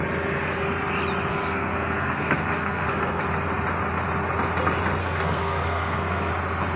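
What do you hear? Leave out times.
Sumitomo S280F2 crawler excavator's diesel engine running steadily under load as it digs and swings buckets of wet mud, with a constant hum.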